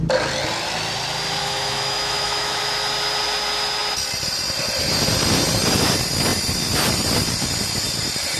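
Evolution EVOSAW180HD 7¼-inch steel-cutting circular saw starting up with a rising whine and running free for a few seconds. About four seconds in, its blade bites into an inch-and-three-quarter metal tube, and the sound turns to a loud, harsh cutting noise as it saws through.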